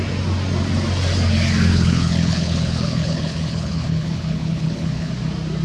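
A motor vehicle's engine running, a steady low hum that steps up in pitch about a second in.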